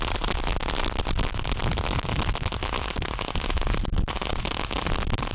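Weco Wunderwuzzi ground firework spraying sparks, burning with a steady, dense crackling hiss.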